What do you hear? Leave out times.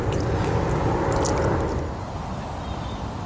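Water sloshing, trickling and dripping as a big carp is held in the shallow lake margin and released, with small splashes.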